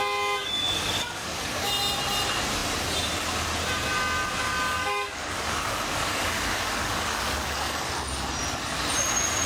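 Street traffic noise with car horns honking several times, the longest blast lasting about a second, around three and a half to four and a half seconds in.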